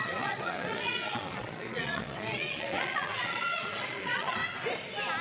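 Indistinct chatter of many children's and adults' voices overlapping, echoing in a gymnasium.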